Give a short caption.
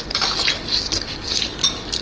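Close-up eating sounds from people eating momo.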